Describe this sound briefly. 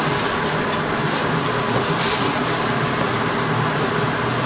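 Plastic bag of flour crinkling and rustling in short spells as a hand reaches in and pulls out flour-coated pieces of fish, over a steady low mechanical hum.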